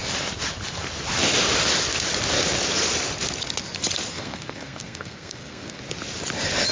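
Tent fabric and groundsheet rustling while tent poles and pegs are handled, with scattered light clicks and knocks. A louder rustle swells about one and a half seconds in, and a cluster of sharper clicks comes near the end as a peg is set into the sand.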